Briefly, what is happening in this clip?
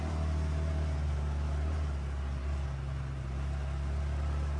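CFMOTO UForce 600 side-by-side's engine running as it drives, a steady drone whose pitch shifts a few times as the throttle changes.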